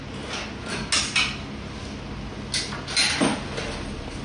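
Light clinks and knocks of small parts being handled, a few around half a second in and a sharper knock about three seconds in, over a steady low hum.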